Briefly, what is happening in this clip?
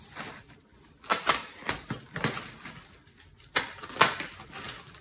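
Clear plastic wrapping around a folded ironing board being handled, crinkling and crackling in irregular sharp bursts with a few louder rustles.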